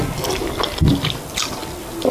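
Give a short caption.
Close-miked chewing of boiled yam with eggplant sauce.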